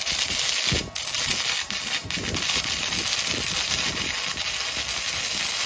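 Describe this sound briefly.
Stick-welding arc crackling and hissing as an old 6013 rod burns at about 90 amps on DCEN into quarter-inch mild steel plate, fed by a tiny handheld stick welder.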